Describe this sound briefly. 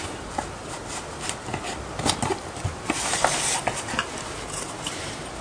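Thin laser-cut plywood pieces clicking, tapping and scraping against each other as they are slotted together by hand: scattered light clicks.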